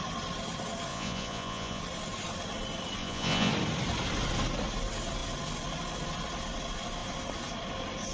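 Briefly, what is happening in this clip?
Steady mechanical hum of a running motor under the air hiss of a gravity-feed spray gun laying paint onto a motorcycle fuel tank.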